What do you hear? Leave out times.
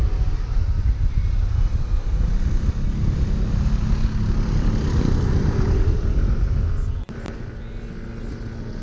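Yamaha NMAX scooter under way: its single-cylinder engine running under heavy wind rumble on the microphone.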